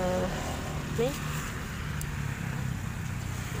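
A low, steady buzzing hum runs throughout. A few words of speech trail off at the start.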